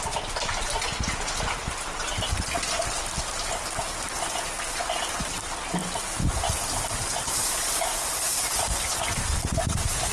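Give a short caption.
Steady hiss of rain, with a few dull knocks.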